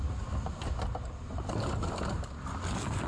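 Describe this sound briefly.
Hands rummaging through a bin of mixed secondhand goods: plastic items, toys and hangers knocking and clattering against each other in quick irregular bursts, over a low steady rumble.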